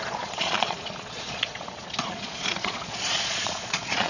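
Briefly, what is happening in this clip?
Thick chicken curry bubbling and sizzling in a clay pot over a wood fire, a steady run of small pops and crackles.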